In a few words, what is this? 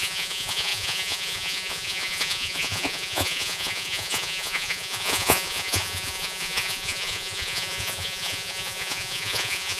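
frying food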